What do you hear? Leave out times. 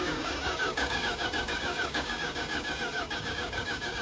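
Old Dodge pickup's carbureted V8 running at idle, steady and even with a regular pulse; it sounds all right.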